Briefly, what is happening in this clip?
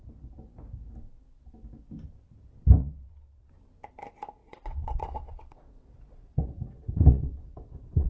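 Hands fitting chrome shower trim against a tub surround.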